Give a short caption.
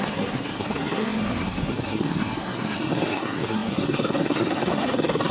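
Sikorsky S-64E Skycrane heavy-lift helicopter in a low hover: steady rotor noise under the high whine of its twin turboshaft engines.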